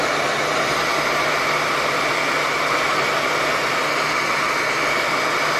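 Hot air rework gun of a Sumsour 8586 (Atten 858D-style) station blowing steadily, a constant rush of air with a low hum, as it heats a board to free tiny SMD components.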